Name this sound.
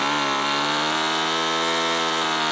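model engine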